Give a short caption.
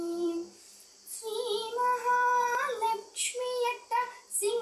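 A young girl singing unaccompanied, holding long notes that slide between pitches in three phrases with short breaths between them; the last phrase moves faster, with quick ornamental turns.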